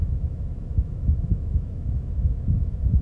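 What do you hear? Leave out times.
Low, uneven rumble from a stationary vantage point.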